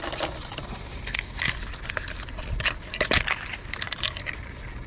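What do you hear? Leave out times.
Handling noises.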